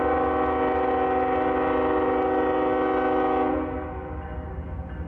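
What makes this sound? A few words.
train horn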